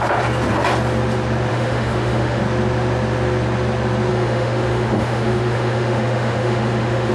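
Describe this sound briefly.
Steady mechanical hum of a fan or similar room appliance.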